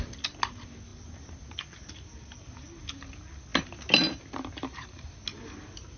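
Scattered light clicks and taps of a spoon and chopsticks against an enamel bowl while eating, with a louder cluster of clicks a little past three and a half seconds in.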